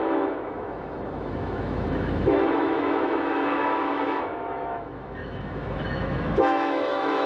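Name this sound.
train horn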